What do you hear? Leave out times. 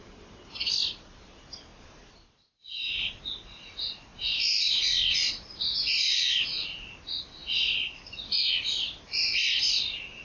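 A flock of small birds chirping and chattering, many calls overlapping.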